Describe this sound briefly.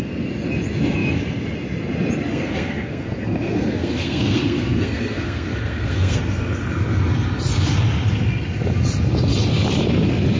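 Double-stack intermodal freight cars rolling past: a steady low rumble of steel wheels on rail.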